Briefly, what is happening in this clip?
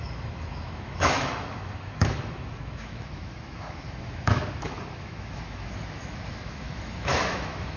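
Basketball bouncing on a hard outdoor court and striking the hoop.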